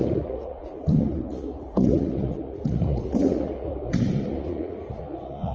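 A racquet-sport ball rally in an enclosed court: sharp hits of racquet on ball and ball on walls and floor, about one a second, each echoing off the hard walls.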